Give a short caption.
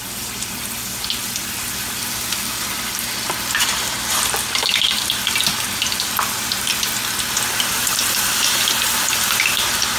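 Scotch eggs (boiled eggs wrapped in minced chicken) deep-frying in hot oil in a stainless steel pot: a steady sizzle peppered with frequent sharp pops.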